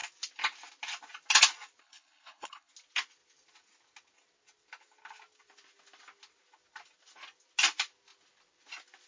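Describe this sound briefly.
Scattered light knocks and clicks of tools and clamps being set on a plywood sheet.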